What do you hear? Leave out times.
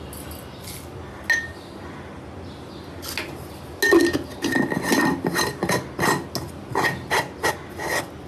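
Kitchen utensils clinking, knocking and scraping against pots and dishes in a long run of short, irregular strikes, some ringing briefly.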